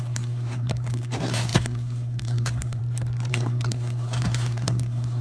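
Plastic packaging, a poly mailer bag and air-cushion bags, crinkling and crackling as it is handled and pulled at by hand to open it without a knife, with a short tearing stretch about a second in.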